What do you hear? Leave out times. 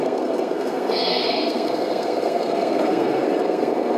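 RC heavy-haulage semi-truck model driving through sand, with a steady engine-like running sound that wavers in pitch, broken by about three short hisses.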